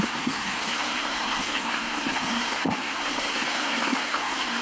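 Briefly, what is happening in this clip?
A thin stream of water trickling and splashing down rocks into a pool: a small waterfall running low, its flow weak in the dry season.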